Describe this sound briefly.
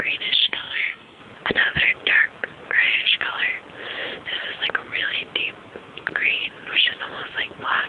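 A person quietly whispering, in short breathy phrases, with a few faint clicks.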